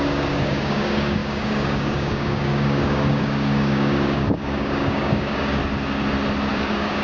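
Medical helicopter climbing away overhead after lift-off: a steady whir of rotor and turbine with several low hum tones that thin out about halfway through. A brief sharp knock about four seconds in.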